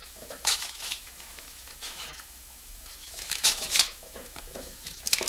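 Paper and envelopes rustling and crinkling as mail is handled, in a few short rustles about half a second in, around three and a half seconds in and near the end, over a steady low hum.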